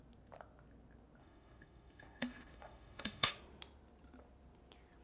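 Metal drinking bottle handled after a drink: a few sharp clicks and knocks as its cap is fitted back on, bunched a little past halfway, the loudest about three seconds in.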